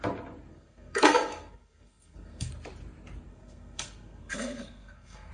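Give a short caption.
Irregular plastic clicks, taps and knocks from a toddler's ride-on toy car as its seat lid and storage compartment are handled.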